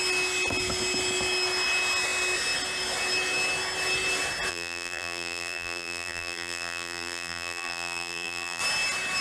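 Battery-powered handheld vacuum running steadily with a high whine as its nozzle works over a fabric car seat. A single knock about half a second in.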